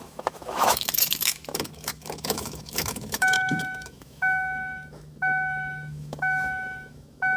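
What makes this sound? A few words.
car warning chime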